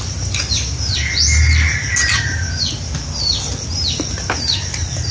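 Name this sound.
bird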